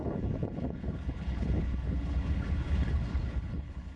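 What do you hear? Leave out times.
Freight trains passing close by: the rumble and rail clatter of a passing train.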